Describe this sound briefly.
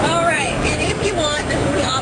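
Busy city street noise: a steady wash of traffic with people's voices nearby.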